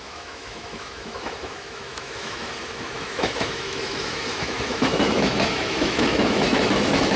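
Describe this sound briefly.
E493 series two-car unit and EF64 electric locomotive passing close by, wheels clacking over rail joints.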